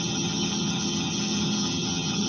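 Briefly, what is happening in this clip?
CR318 PRO common rail injector test bench running a test: its electric pump drive and high-pressure pump hold the injector at 100 MPa, making a steady hum with many whining tones.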